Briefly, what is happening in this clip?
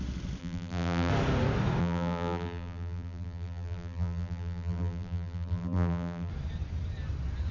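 Ford Gran Torino's engine idling with a steady low rumble.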